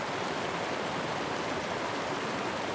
成功里, Puli Township, Nantou County - Brook
Brook, In the river, stream
Zoom H2n MS+XY